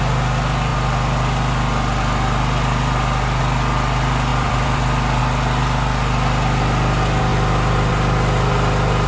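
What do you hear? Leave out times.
Tekiro Ryu 2000-watt portable petrol generator, its single-cylinder four-stroke engine (a Honda GX160 clone), catching on a pull of the recoil starter and running loudly and steadily.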